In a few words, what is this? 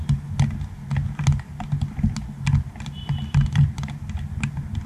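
raindrops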